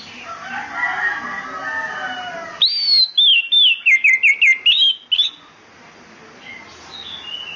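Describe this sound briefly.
Orange-headed thrush singing.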